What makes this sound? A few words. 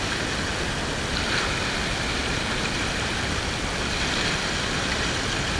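sea waves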